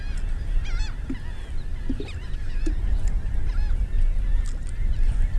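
Birds calling: many short, wavy, overlapping high calls, over a steady low rumble of wind on the microphone.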